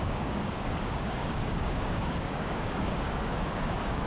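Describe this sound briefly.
Sea surf washing onto the beach, a steady rush of noise, with wind rumbling on the microphone.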